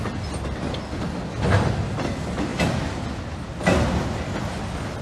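Empty autorack freight cars rolling past with a steady rumble. The wheels clack sharply three times, about a second apart, starting a little under two seconds in.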